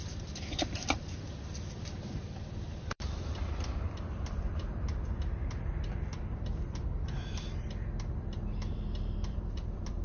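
A car running, a steady low rumble, with a string of light ticks in the second half. It breaks off briefly about a third of the way in.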